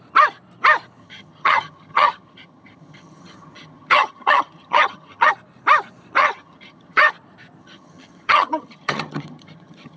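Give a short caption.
Dog barking at a crab.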